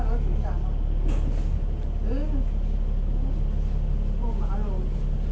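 Double-decker bus's diesel engine idling steadily while the bus stands in traffic, heard from inside on the upper deck. A brief hiss comes about one and a half seconds in, and passengers' voices are faint over the hum.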